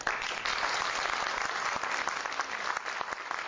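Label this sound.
audience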